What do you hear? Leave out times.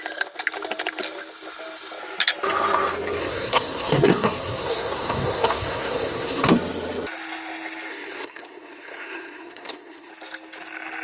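Household kitchen cleaning: a cloth wiping an enamel stove and tiles, and a plastic cup and dishes knocking and clattering at a steel sink with the tap running. The clatter comes as many short, irregular knocks.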